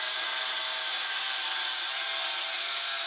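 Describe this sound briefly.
Handheld electric angle grinder cutting ceramic tile, running without a break, its motor pitch wavering up and down as the blade bites.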